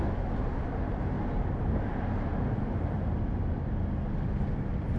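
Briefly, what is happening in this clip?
Steady low rumble of a vehicle driving along an urban road.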